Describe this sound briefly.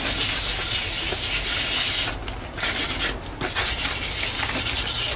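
Sanding sponge rubbed back and forth over a painted tube, a dry scratching sound.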